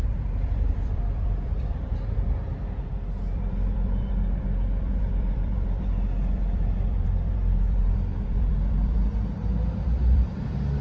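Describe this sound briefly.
Transport for Wales Class 175 diesel multiple unit running in on its Cummins diesel engines, the engine note growing louder as it draws alongside.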